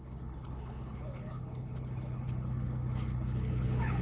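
A motor vehicle's engine running, a steady low hum that grows gradually louder.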